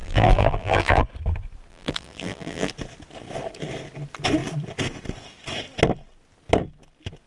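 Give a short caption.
Muffled knocks, bumps and sloshing water heard through a GoPro's underwater housing as the camera is moved about beneath river ice.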